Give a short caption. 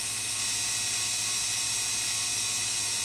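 Grinding wheel of a miniature Sherline cam grinder spinning with a steady high-pitched whine while a diamond dresser is fed across it to true the wheel.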